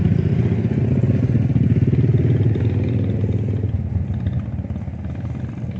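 A small engine running steadily with a fast, even pulsing, louder for about the first four seconds and then quieter.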